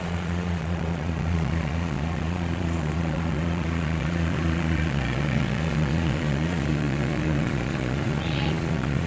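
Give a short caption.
Steady low engine hum of a motor vehicle running, its pitch drifting slightly, with three brief high chirps spaced through it.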